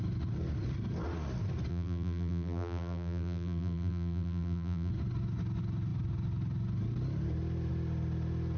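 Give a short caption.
Honda VFR1200F's V4 engine running through a GRmoto aftermarket exhaust.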